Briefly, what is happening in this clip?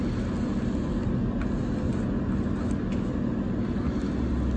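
Steady low hum over a noisy background.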